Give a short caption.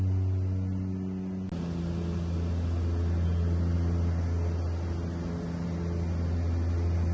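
Cabin drone of a de Havilland Canada Twin Otter seaplane's twin turboprop engines and propellers in cruise.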